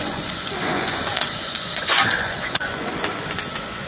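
Wood fire crackling under a cooking pot: scattered sharp snaps and pops at an uneven pace, with one louder crackle about two seconds in.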